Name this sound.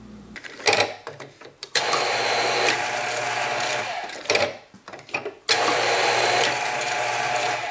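bottle labeler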